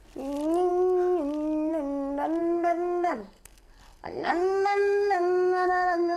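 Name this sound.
human voice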